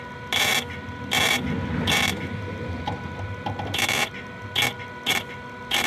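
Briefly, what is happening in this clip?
Welding arc laying short tack welds to stitch a sheet-metal patch panel into a car floor pan.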